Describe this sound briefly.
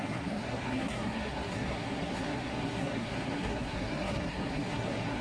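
Homebuilt CoreXY 3D printer running a print: stepper motors whining in shifting tones as the print head moves, over steady fan noise.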